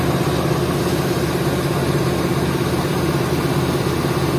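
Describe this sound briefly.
Diesel engine of an XCMG 50-ton mobile crane running steadily at low speed, a close, even engine drone with a fast regular pulse and no change in speed.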